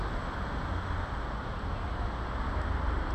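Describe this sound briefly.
Steady city road traffic, with passing cars making a continuous noise.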